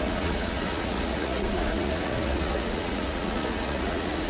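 Hanwha XP12S Swiss-type CNC lathe running: a steady machine hum with faint steady tones and an even hiss, which grows brighter about half a second in.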